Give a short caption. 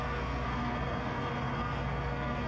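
EMD F40PH-3 diesel-electric locomotive running steadily, a loud, even engine drone with a stack of steady tones.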